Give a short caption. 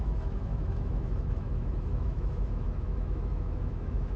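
Trabant 601's two-stroke twin-cylinder engine running steadily as the car drives along, heard from inside the cabin together with road noise.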